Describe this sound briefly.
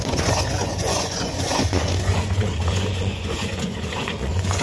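Hand-milking a cow: repeated squirts of milk from the teats streaming into a steel milk pail that already holds milk, a quick, irregular series of short spurts.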